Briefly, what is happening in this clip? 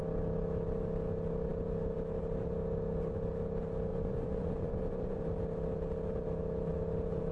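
Yamaha R7's parallel-twin engine through a TOCE full-system exhaust, running under way at a nearly constant engine speed.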